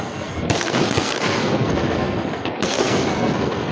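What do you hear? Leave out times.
Aerial fireworks display: shells bursting overhead in a rapid, almost unbroken string of bangs, with only brief let-ups.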